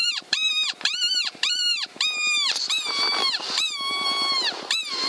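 Predator call playing a squealing animal distress call to lure a fox. It starts with a quick run of short, arched squeals about three a second, then gives three longer squeals of about a second each that slide down in pitch.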